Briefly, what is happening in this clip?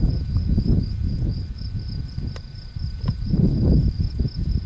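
An insect's steady, finely pulsing high trill runs on without a break.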